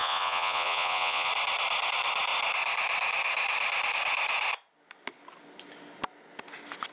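P-SB7 spirit box sweeping radio frequencies through an external speaker: loud, steady static hiss. It cuts off suddenly about four and a half seconds in, leaving faint scattered clicks and crackles.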